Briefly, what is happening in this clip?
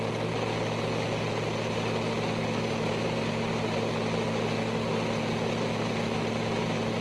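Extra 300L's Lycoming flat-six engine and propeller droning steadily in level flight, heard from inside the cockpit, with an even hum and no change in power.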